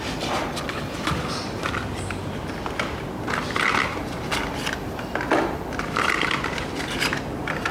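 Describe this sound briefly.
Small cardboard spark-plug boxes being opened and handled: scattered sharp clicks and taps with short bursts of crinkling packaging, as the boxes are set down on the plastic engine cover.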